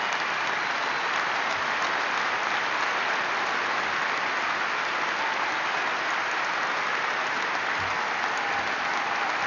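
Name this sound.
applause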